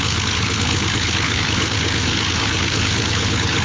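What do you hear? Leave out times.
De Havilland DH.89 Dragon Rapide's two Gipsy Six engines running at low taxiing power, a steady low propeller-engine drone as the biplane taxis on grass.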